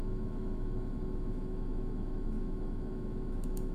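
Steady low electrical hum and hiss of the recording's background, with two faint clicks close together about three and a half seconds in.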